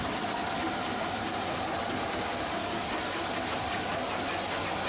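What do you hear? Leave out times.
Rebuilt Bulleid Pacific steam locomotive 34052 moving slowly, with a steady hiss of steam and an even clicking of wheels over the rail joints.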